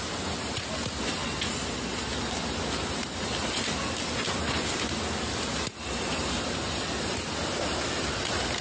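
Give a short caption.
A steady, loud hiss-like din, with a few short crackles and taps from stiff brown kraft paper being folded and pressed around a bundle of matchboxes.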